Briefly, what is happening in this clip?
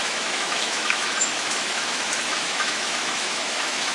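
Steady rain falling on leafy tree foliage, with scattered drips. A few short, faint, high bird chirps come through over it.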